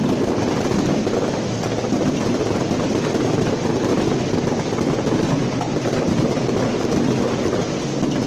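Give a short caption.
A close-range fireworks barrage: a dense, unbroken mass of crackling and bursting shells, very loud throughout.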